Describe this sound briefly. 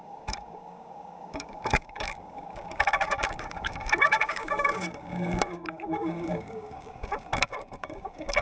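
Underwater sound heard through a GoPro's sealed waterproof housing: a steady, muffled hum.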